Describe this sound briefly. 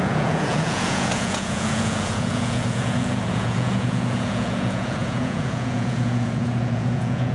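Sports and racing car engines running at low revs in a pit lane.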